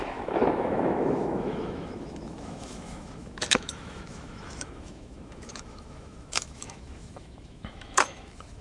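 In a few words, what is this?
shotgun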